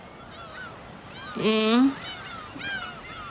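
A woman's whimpering sob: one nasal wail about half a second long, about one and a half seconds in, rising slightly in pitch. Faint high chirps run in the background.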